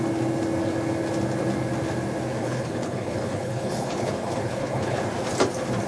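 Last acoustic guitar chord fading out, leaving the steady rumble of a moving passenger train carriage, with a single click near the end.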